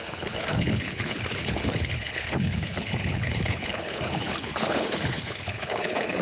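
Santa Cruz Bullit electric mountain bike riding over rocks: a dense run of sharp knocks and rattles from the tyres, frame and drivetrain hitting stones, with dull low thumps mixed in.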